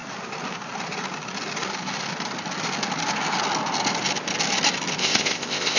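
RipStik caster board wheels rolling over asphalt: a quiet, steady gritty rolling hiss that grows louder for a few seconds past the middle as the board passes close.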